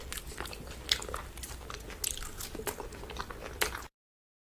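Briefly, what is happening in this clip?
Close-miked eating: wet chewing with crisp crunches and mouth clicks as a raw green chilli is bitten and rice with curry is eaten by hand.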